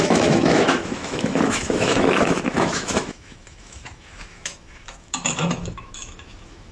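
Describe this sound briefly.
Metal tools and bicycle brake parts clinking and rattling as a road bike's brakes and cables are taken apart.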